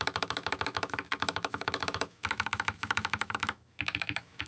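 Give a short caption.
Steady typing on low-profile mechanical keyboards, a dense stream of key clacks.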